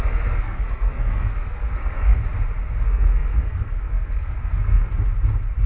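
Boeing 737 on its landing roll, heard from inside the cockpit: a steady, heavy low rumble from the wheels on the runway and the airframe.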